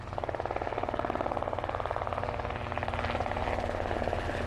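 Helicopter rotor chopping in a rapid, even rhythm, growing louder over the first second and then running steadily.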